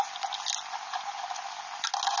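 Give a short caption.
Scattered small metallic clicks and scrapes as a nut driver loosens the terminal nuts on an ignition coil and the wire connectors are worked off the terminals.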